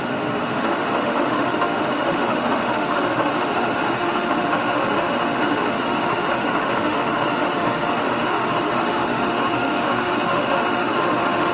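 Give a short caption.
Milling machine running steadily as its insert face mill cuts across hot-rolled steel, facing off the surface of the part.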